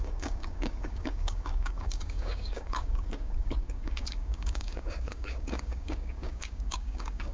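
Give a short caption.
Close-up biting and chewing of chocolate-coated ice cream bars with a nut coating. The hard chocolate shell cracks and crunches in many small, sharp, irregular clicks over a steady low hum.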